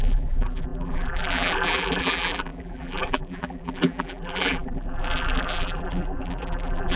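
Wind buffeting the microphone: a steady low rumble, with two longer stretches of hissing noise and a few sharp clicks between them.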